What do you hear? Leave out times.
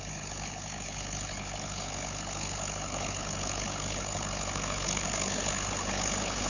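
Mahindra 585 DI tractor's diesel engine running steadily under load while pulling a five-disc plough through the soil.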